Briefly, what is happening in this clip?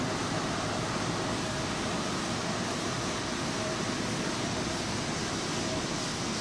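Pet food extrusion production line running: a steady, loud machinery noise with a constant whine, with no clear starts or stops.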